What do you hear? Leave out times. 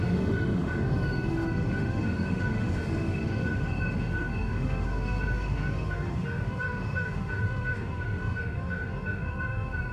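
Freight train rolling away over a grade crossing, its low rumble fading steadily.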